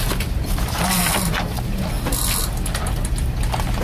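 Hands handling a plastic DVD case and printed cardboard packaging: two brief scraping slides and a sharp click, with a few lighter clicks.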